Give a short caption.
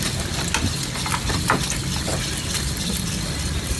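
Wind buffeting the microphone as a steady low rumble.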